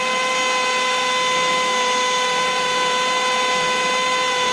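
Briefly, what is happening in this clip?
Cordless drill running steadily at full speed, a constant motor whine, while its spot-weld bit cuts out a factory spot weld in the car's inner-fender sheet metal.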